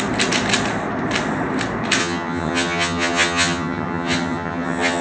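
4×4 plastic puzzle cube being scrambled by hand, its layers turning with short, irregular clicks, about two to three a second.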